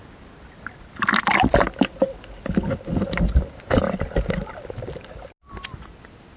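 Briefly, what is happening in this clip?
Sea water splashing and gurgling around a freediver's camera as it breaks the surface and goes under.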